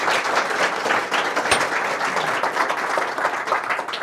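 Applause from a small group of people, many hands clapping at once, cutting off suddenly near the end.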